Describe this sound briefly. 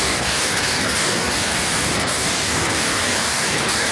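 Steady rush of a large waterfall.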